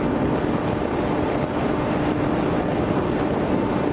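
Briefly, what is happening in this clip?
Motor and propeller of an FPV model aircraft, heard through its onboard camera: a steady drone over a rush of air noise.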